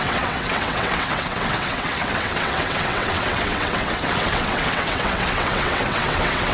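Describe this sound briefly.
Heavy hail pelting a swimming pool and patio deck: a loud, unbroken clatter and splashing of countless hailstone impacts.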